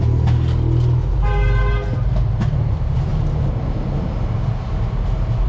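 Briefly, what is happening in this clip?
City street traffic with a heavy low rumble of wind and passing vehicles.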